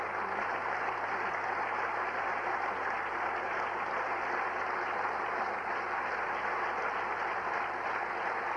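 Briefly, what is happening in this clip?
Theatre audience applauding steadily, a dense even clapping that neither builds nor fades.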